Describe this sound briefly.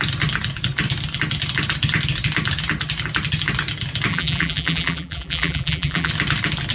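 Steady fast typing on a mechanical keyboard with lubed Cherry MX Brown Hyperglide tactile switches on an aluminum plate, O-ring mounted in an IU V1 prototype case, with GMK keycaps, recorded on an iPhone.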